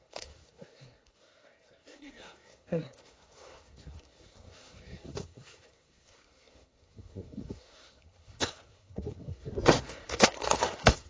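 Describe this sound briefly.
Rapid thuds and knocks of a camera tumbling along with someone rolling down a sand dune, the microphone bumping against sand and body.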